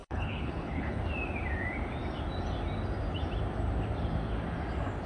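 Outdoor ambience starting abruptly a moment in: small birds chirping several times over a steady low rumble of wind on the microphone.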